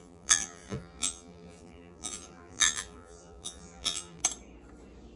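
A metal spoon clinking and scraping against a glass measuring cup while shredded chicken is scraped out of it: about ten sharp, irregular clinks.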